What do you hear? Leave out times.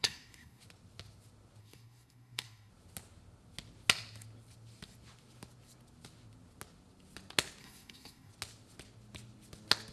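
Hands and forearms slapping against each other in a Wing Chun bil gee hand drill as two partners strike and parry.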